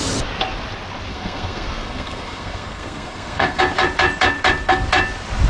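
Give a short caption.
Camp cooking.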